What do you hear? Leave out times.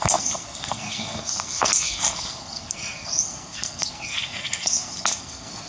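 Wood fire crackling, with scattered sharp pops and snaps, a few of them louder. Small birds chirp in short high calls.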